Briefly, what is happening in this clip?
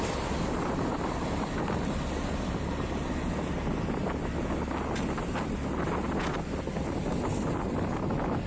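Auto-rickshaw ride heard from inside its open passenger cabin: the engine runs steadily under wind noise on the microphone and the rush of road traffic.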